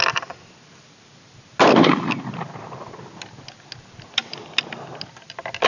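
A single rifle shot about one and a half seconds in from a single-shot Trapdoor Springfield chambered in .30-40 Krag, sharp and then dying away. Near the end come a few small clicks as the breech is worked.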